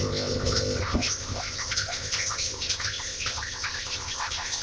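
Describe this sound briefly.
Aerated fish tank: air bubbling up through submerged airline tubes, a steady crackling gurgle of small bubbles breaking at the surface.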